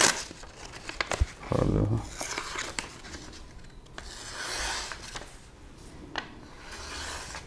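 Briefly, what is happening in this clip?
Sheet of paper being sliced with a sharp folding knife: several separate slicing strokes through the paper, with paper rustling between them, as a test of the blade's sharpness.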